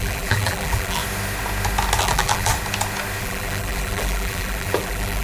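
Plastic fountain nozzle and telescopic riser tube of a pond pump clicking and knocking as they are fitted together and handled: a few sharp clicks, several close together about two seconds in.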